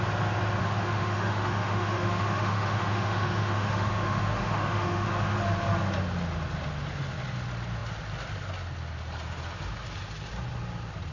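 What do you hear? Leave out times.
Tata 1612 4x4 truck's diesel engine revving hard as the truck drives through a river.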